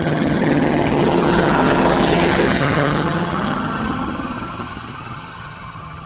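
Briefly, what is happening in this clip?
An aircraft flying past.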